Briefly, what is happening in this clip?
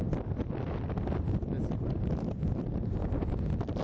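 Wind buffeting the camera microphone: a loud, steady, rumbling rush of noise with constant gusty crackle.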